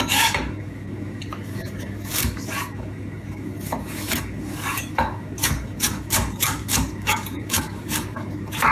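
Chef's knife chopping carrot on a wooden bamboo cutting board: a few scattered knife strikes on the board at first, then a steady run of about three a second, the two loudest near the end.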